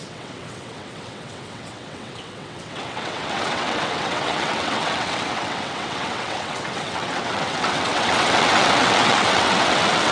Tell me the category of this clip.
Soundscapes > Nature